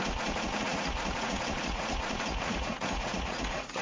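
Semi-automatic pistol fired rapidly, shot after shot without a pause, emptying the magazine; film-soundtrack gunfire that stops suddenly at the end.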